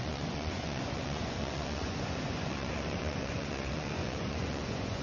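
Floodwater pouring through a dam's open spillway shutters and churning down the river below: a loud, steady rush of white water, the dam releasing water after heavy rain.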